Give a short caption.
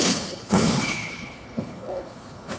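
Softball batting practice.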